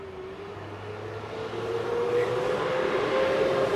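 A motor vehicle approaching on the street, getting louder, its engine note slowly rising over the growing rush of tyre noise.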